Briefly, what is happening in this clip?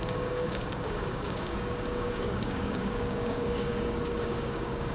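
Steady outdoor background noise with a drone holding one slowly falling tone, a few faint high chirps and occasional sharp clicks.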